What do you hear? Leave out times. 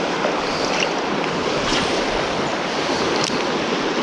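Steady rush of river current flowing over a shallow riffle.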